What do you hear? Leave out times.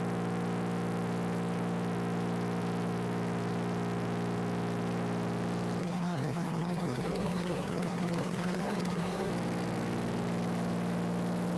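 De Havilland Beaver floatplane's engine and propeller running at high power through the takeoff run and climb-out, heard from inside the cabin.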